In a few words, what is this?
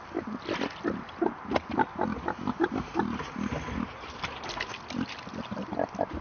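pig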